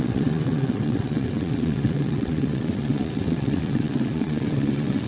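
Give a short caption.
Trials motorcycle engines running steadily at idle.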